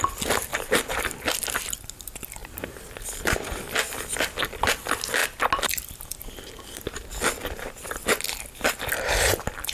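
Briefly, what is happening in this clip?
Close-miked chewing of a mouthful of fried rice: a dense run of small clicks and smacks from the mouth, coming in bouts with short lulls between bites.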